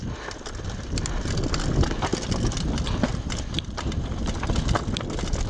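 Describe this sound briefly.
Downhill mountain bike clattering and rattling over a loose, rocky trail, tyres crunching on stones with a constant run of small knocks, under wind rushing on the microphone.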